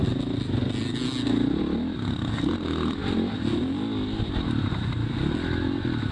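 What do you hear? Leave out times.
Dirt bike engine running under the rider on a rough dirt track, its revs wavering up and down with the throttle.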